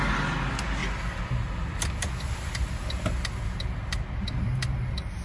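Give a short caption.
A car's low, steady rumble.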